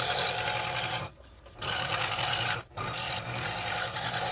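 Scroll saw running with its fine blade cutting through a thin piece of hardwood. The sound drops out briefly twice, about one and a half seconds in and again near three seconds.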